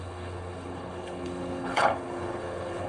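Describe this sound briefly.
Scissors trimming foam weather stripping.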